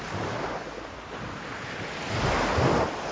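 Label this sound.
ocean waves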